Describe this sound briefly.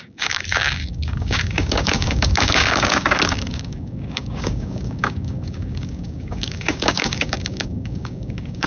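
Thin ice crunching and cracking under boot steps, in several separate bursts with sharp snaps between them.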